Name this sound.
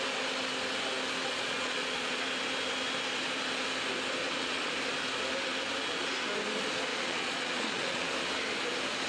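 pipe threader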